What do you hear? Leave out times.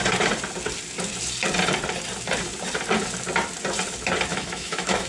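Sliced dryad's saddle (pheasant-back) mushrooms sizzling in an oiled skillet while being stirred with a spatula: steady frying crackle with irregular sharp pops and scrapes.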